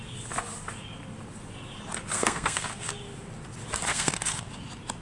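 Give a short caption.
Pages of a paper textbook being turned by hand: faint paper rustling and soft clicks.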